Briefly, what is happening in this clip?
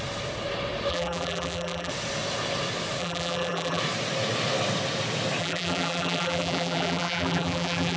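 Military aircraft flying past.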